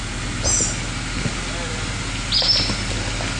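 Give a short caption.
Jeep Wrangler JKU engine idling with a steady low drone as it crawls over the rocks.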